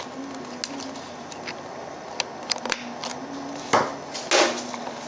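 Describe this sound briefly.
Handling noise on a handheld camcorder: scattered sharp clicks and taps at irregular intervals.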